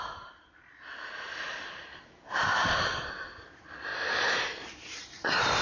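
A woman breathing heavily and close to the microphone, about three breath cycles, each a loud out-breath followed by a softer in-breath.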